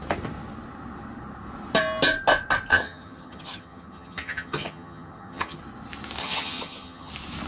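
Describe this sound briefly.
Kitchen handling sounds: scattered clicks and knocks as a plastic tray of minced meat is handled and the meat goes into a stainless steel mixing bowl.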